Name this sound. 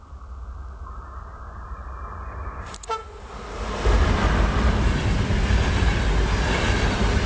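passenger train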